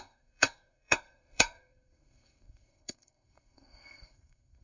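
Four sharp metal-on-metal taps with a short ring, evenly spaced about half a second apart, as the end cap of a John Deere 541 loader's hydraulic curl cylinder is worked down into the barrel; one fainter click follows about three seconds in.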